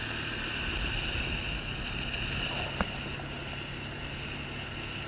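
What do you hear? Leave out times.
A small vehicle's engine runs steadily as it rides along a gravel road, under a constant hiss of road and wind noise.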